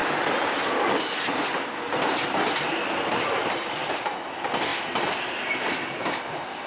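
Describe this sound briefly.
Korail Bundang Line electric multiple unit rolling past close by.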